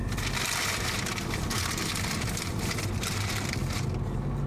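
A car driving, heard from inside the cabin: a low engine rumble under a loud hiss of road and wind noise, which drops away about four seconds in.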